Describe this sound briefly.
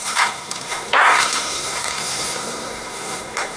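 A pointed embossing tool rubbing and scratching over a thin sheet of gold embossing foil, with small ticks of the tool.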